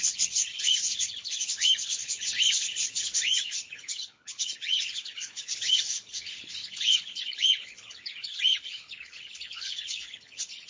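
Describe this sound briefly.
A flock of budgerigars chattering continuously: many short rising chirps over a dense, fast warbling twitter.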